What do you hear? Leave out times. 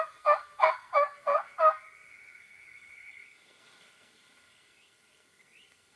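Turkey call run by a hunter, sounding a quick series of about eight loud two-note hen yelps meant to get a gobbler to answer.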